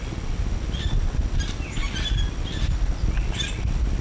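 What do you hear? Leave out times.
Short, scattered bird chirps, faint, over a low rumble of wind on the microphone.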